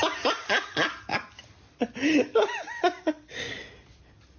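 A man laughing in a run of short bursts for about three and a half seconds, then fading out.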